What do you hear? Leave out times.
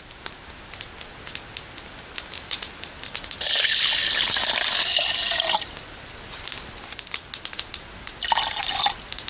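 Rice cooking in a steel pot on a gas canister stove.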